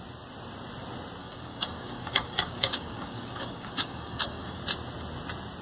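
Sharp, irregular snapping from the high-voltage section of a 1973 Toshiba C321 hybrid tube/transistor colour TV, starting about two seconds in at roughly three snaps a second. The owner takes it for the high voltage regulating, a high-voltage regulation fault.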